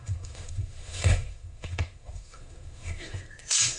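Small wet clicks and squelches of slime being handled, with a sharper squelch about a second in and a loud sticky pop near the end as a store-bought slime ball is pulled up out of watery clear slime.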